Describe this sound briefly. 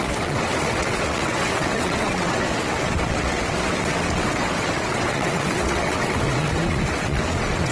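Shallow floodwater rushing and splashing over a dirt road, with hands splashing as they plunge and scoop through the water.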